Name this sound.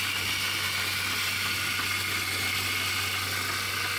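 model train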